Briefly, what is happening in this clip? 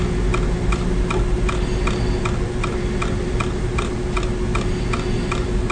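Rapid, even ticking over a low steady hum, with two sharp clicks.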